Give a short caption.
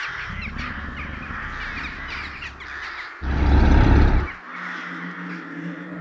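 Many crows cawing over and over in a dense chorus.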